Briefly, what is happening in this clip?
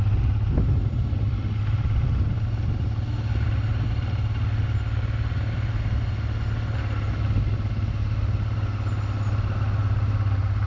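Honda Transalp motorcycle engine running as the bike is ridden: a steady low drone, its note rising and falling a few times.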